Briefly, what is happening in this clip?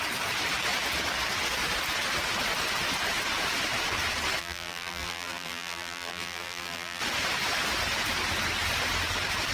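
Rain falling on a leafy forest canopy: a steady, even hiss with scattered faint drop ticks.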